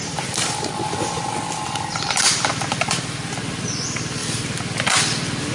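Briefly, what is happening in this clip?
A handful of sharp, scattered clicks or taps.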